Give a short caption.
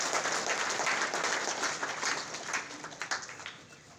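An audience clapping.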